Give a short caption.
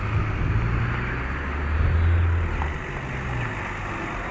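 Outdoor noise of wind on the microphone over the low, steady hum of a vehicle engine running.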